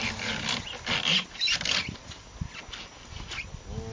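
Blue plastic calf sled pushed and scraped over frozen ground by a cow's muzzle. It makes a pitched, groaning drone at first, then two loud rasping scrapes a little over a second in and near the two-second mark.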